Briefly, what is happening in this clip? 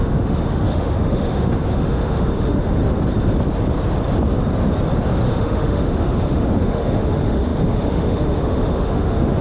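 Car driving: a steady rumble of road, tyre and engine noise, with a faint, steady high-pitched whine over it.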